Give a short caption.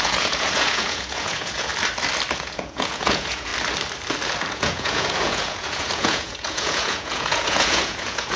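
Grey plastic courier mailer bag crinkling as it is cut with scissors and pulled open by hand: a continuous rustle full of small snaps.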